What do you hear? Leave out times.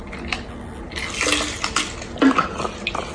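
A person chewing and crunching on chunks of toasted starch, soft crackly crunches with a few sharper clicks.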